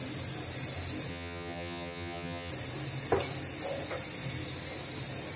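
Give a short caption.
Soybean oil poured in a thin stream from a plastic bottle into a steel pot on a lit gas burner: a faint steady hiss and trickle.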